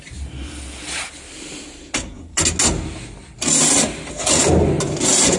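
A loose metal cover plate is handled and slid across a sheet-metal panel, making a few short scraping rubs. The loudest come about three and a half and four and a half seconds in.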